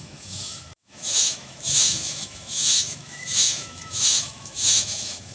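Sesame seeds swishing and rattling on a round metal tray as they are tossed up and caught again in winnowing, a rhythmic shush about every two-thirds of a second, broken briefly about half a second in.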